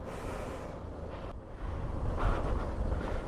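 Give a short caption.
Motorcycle engine running under way, heard from the rider's seat, with wind noise on the microphone.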